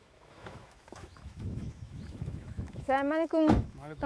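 Someone climbing out of a parked car onto a dirt track: a few soft footsteps and shuffles, then a car door shutting with a single heavy thump near the end.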